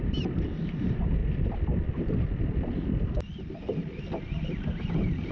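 Wind rumbling over the microphone in uneven gusts, with one sharp click a little over halfway through.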